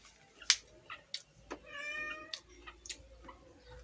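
A domestic cat meows once, a short wavering call about halfway through. A few faint sharp clicks sound around it, the loudest near the start.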